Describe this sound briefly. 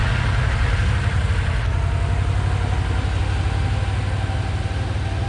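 Steyr-Puch Pinzgauer off-road truck grinding slowly uphill on a dirt track, its engine working at low revs.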